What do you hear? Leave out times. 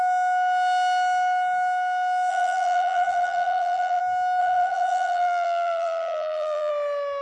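STH-10 outdoor warning siren sounding a steady single-tone alert, pitched high, which the uploader suspects comes from too much voltage.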